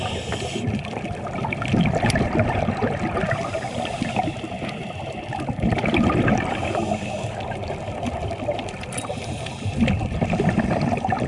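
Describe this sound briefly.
Scuba divers' breathing heard underwater.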